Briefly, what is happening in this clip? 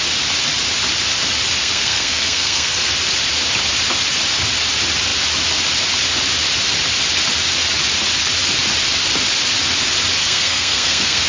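Heavy rain falling steadily: a dense, even hiss with no let-up, with now and then a single drop tick standing out.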